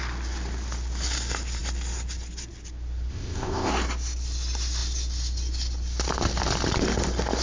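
Baking soda worked by hand: soft crunching of the loose powder squeezed between the fingers, then dried baking soda chunks being broken apart, with a run of sharp cracks near the end, the loudest about seven seconds in.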